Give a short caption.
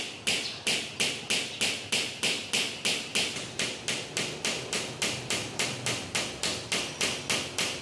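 Hammering on a metal pin set into a small wooden block: a few scattered blows.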